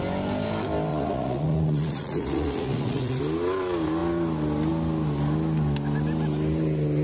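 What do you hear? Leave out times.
Off-road 4x4 truck engine revving hard as it ploughs through a flooded mud pit.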